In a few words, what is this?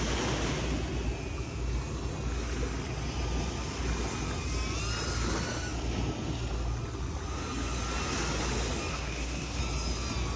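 ocean waves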